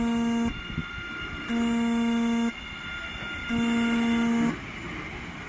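Horn of a new MBTA Orange Line train sounding four even blasts of about a second each, two seconds apart, with the train's running noise between them.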